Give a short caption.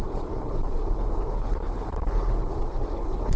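Car cruising at highway speed, heard from inside the cabin: a steady low rumble of road, tyre and engine noise.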